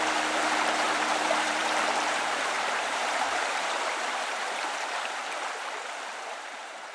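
Flowing mountain stream: a steady, even rush of water that fades out slowly over the last few seconds.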